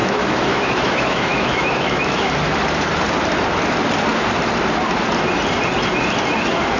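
Outdoor background: a steady hiss with a small bird chirping in the distance, two short runs of about four quick high notes, about a second in and again about five and a half seconds in.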